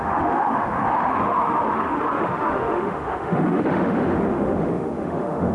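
Loud, continuous rumbling roar of war-zone noise, of the explosion and bombardment kind. It starts abruptly and grows deeper a little past halfway through.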